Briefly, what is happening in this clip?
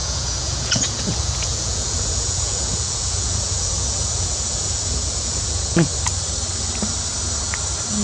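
Steady high-pitched chorus of insects, with a few short chirps and clicks scattered through it.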